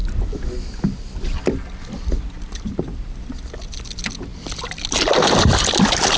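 A small northern pike thrashing and splashing at the water's surface while held by the jaw with pliers. The splashing starts suddenly about five seconds in, after a few faint clicks.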